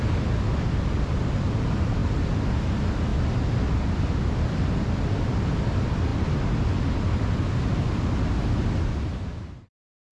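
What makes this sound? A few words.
waterfall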